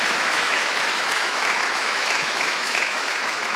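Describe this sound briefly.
Audience applauding in a hall, a steady wash of clapping that slowly fades.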